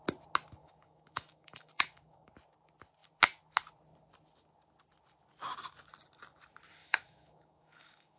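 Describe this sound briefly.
Bubbles of a silicone pop-it coin purse pressed with a fingertip, giving sharp single pops at uneven intervals.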